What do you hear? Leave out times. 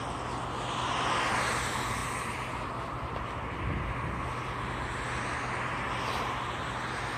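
Steady road traffic noise from the street.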